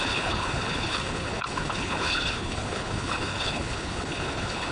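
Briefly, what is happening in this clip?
Sea-Doo personal watercraft idling faintly, a steady hum.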